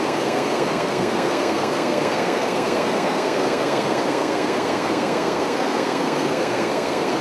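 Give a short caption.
Steady aircraft noise heard from on board: engines and rushing air making an even, unbroken roar.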